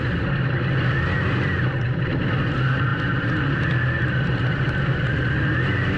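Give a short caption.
Race engines running at speed in a steady, loud drone, their pitch wavering up and down as the drivers work the throttle.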